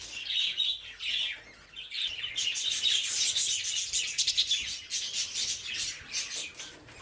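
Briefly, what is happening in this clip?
A flock of budgerigars chattering and chirping continuously, a dense mix of rapid high warbles and clicks with a few short lulls.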